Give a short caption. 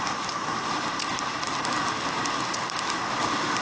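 Raindrops pattering and clicking irregularly on the camera, over the muffled steady drone of a KTM Super Duke GT motorcycle riding at speed in the rain.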